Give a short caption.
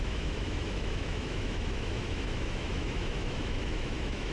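Steady rush of a waterfall's falling water, an even noise heavy in low rumble.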